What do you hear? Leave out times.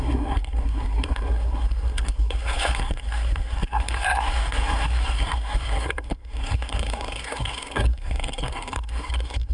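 Wind rumbling on a helmet-mounted camera's microphone as a cyclocross bike is ridden fast over rough grass and mud. Frequent clicks and knocks come from the bike jolting over bumps.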